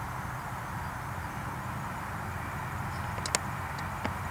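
Steady low hum under a faint hiss, with a couple of small sharp clicks about three and a half and four seconds in.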